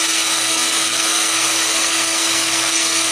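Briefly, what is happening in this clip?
Vevor 1100 W portable variable-speed metal-cutting bandsaw running at mid speed, its blade cutting through a 10 mm by 25 mm mild steel bar under the saw's own weight. It makes a steady high whine with an unchanging pitch.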